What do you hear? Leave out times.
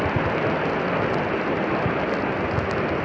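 Steady rushing of floodwater pouring along a flooded street, with wind gusting on the microphone.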